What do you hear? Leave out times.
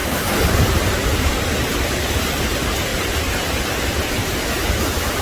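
Ocean surf washing steadily in the shallows as small waves break on the beach, with wind rumbling on the microphone.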